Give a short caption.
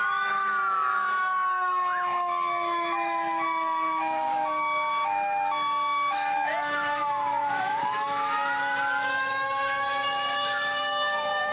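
Several emergency-vehicle sirens from fire trucks and an ambulance sounding at once: overlapping wails rising and falling, bursts of fast yelp, and a long tone falling slowly in pitch.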